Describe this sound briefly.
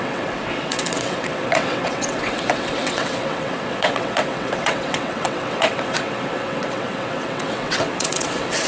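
Light, irregular clicks and ticks of a small screwdriver turning out screws from the plastic bottom case of a Lenovo 80XV laptop.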